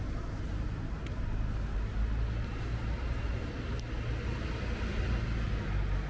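Steady low traffic rumble on a town street, with an engine hum underneath.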